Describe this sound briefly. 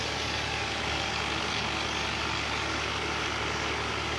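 Belt-driven grain thresher running, a steady mechanical drone with constant level as cut crop is fed into its chute.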